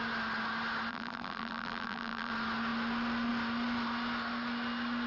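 Old kitchen blender's motor running steadily, churning a thick mix of watermelon, milk and scraps: a continuous whirring hum that swells a little about halfway through.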